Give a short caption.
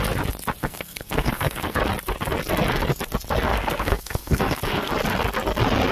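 Stick (MMA) welding arc crackling steadily as a coated rod electrode runs a fillet weld joining ribbed rebar to a flat steel bar.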